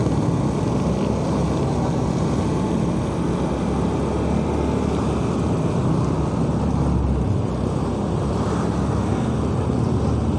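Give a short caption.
Motorcycle riding along a wet street: steady engine hum and road noise from the tyres on the wet surface, with no sudden events.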